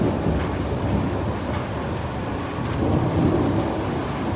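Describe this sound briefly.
Rain falling steadily.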